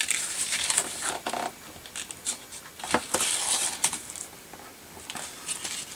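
Double-sided tape being pulled off its roll and pressed down along a strip of patterned paper: irregular bursts of crackly, papery rustling, the longest lasting about a second, a little after the three-second mark.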